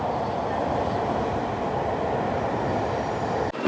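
E5 series Shinkansen bullet train moving along the platform, a steady rushing of air and running gear. It stops suddenly near the end.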